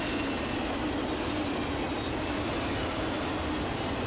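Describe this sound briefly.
Intermodal freight cars carrying highway trailers and double-stacked containers rolling past: a steady rumble of steel wheels on rail, with a faint high-pitched wheel squeal over it.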